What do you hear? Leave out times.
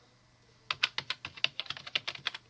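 Typing on a computer keyboard: a few scattered keystrokes.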